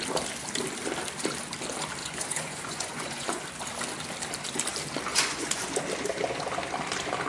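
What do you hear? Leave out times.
Hydrogen-oxygen (HHO) gas from an electrolysis generator bubbling steadily through water out of a hose, a dense fizzing and gurgling full of small pops.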